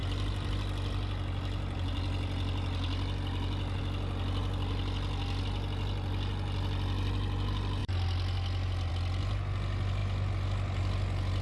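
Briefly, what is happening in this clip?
Powertrac Euro 55 Next tractor's diesel engine running steadily under load while pulling a tyne cultivator through soil.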